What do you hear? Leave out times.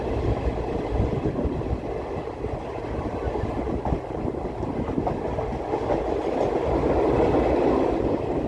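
ICF passenger coach running along the line, its wheels clattering over rail joints under a steady rumble.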